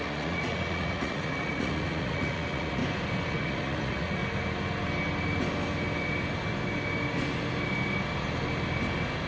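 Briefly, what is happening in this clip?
Ascom RTG 40+40 rubber-tyred boat hoist driving, its engine running at a steady low hum. A continuous high-pitched tone sits over the engine.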